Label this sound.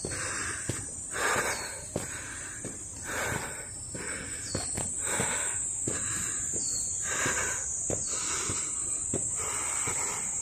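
footsteps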